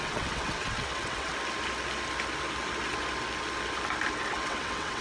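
Chicken and onions frying in a large stainless-steel pan: a steady sizzling hiss over a low hum, with a couple of short knocks about four seconds in.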